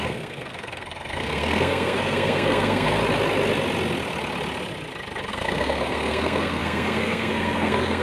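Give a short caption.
Manitou backhoe loader's engine running and revving up and down as the front bucket pushes and lifts brush.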